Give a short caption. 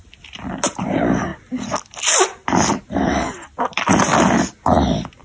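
A baby sucking on a pacifier, making short bursts of sucking and breathy noises.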